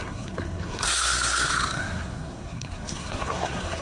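Water splashing and lapping against a kayak on choppy sea, with one sudden splash about a second in that hisses and fades over about a second.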